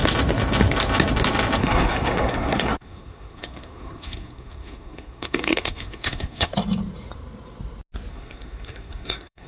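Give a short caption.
Crinkling and rustling of a foil-lined instant-noodle bag and plastic sauce sachets, with sharp cracks of the packaging and a sachet being torn open.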